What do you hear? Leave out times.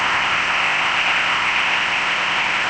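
Steady radio static hiss on a cockpit recording.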